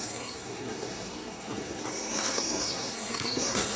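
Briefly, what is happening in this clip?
Footsteps and rustling in dry undergrowth and leaf litter, with scattered crackles of twigs.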